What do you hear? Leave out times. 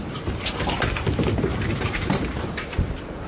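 Golden retriever puppies play-fighting: dog grumbles and growls over a scattered clatter of claws and paws on the hard floor.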